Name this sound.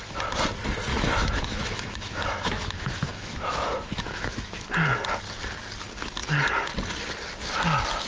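breathing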